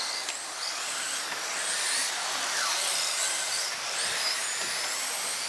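Several radio-controlled model racing cars running on an indoor track, their motors whining high and sliding up and down in pitch as the drivers throttle on and off.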